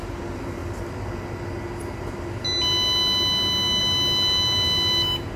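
Hybrid solar inverter's buzzer giving one long, steady beep of about three seconds near the end of its power-up countdown, cutting off sharply, over a steady low hum.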